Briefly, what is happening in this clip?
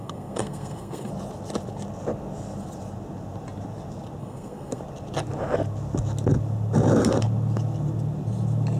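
Hand-handling noise of a plastic RC buggy: scattered clicks, scrapes and rattles as it is held and turned.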